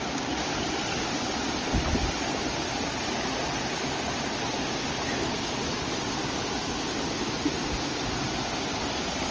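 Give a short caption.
Soldier Creek's small cascades rushing and splashing steadily over boulders close by, a mountain creek in full flow. A few low thumps stand out.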